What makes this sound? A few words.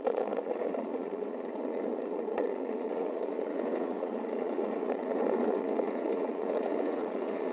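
bicycle riding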